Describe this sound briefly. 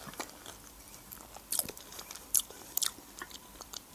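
Close-miked biting and chewing of fresh strawberries: scattered short mouth clicks.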